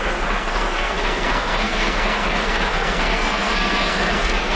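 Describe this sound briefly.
GWR Castle-class four-cylinder 4-6-0 steam locomotive 5029 Nunney Castle approaching flat out, its rapid exhaust beats and running noise growing steadily louder as it draws near.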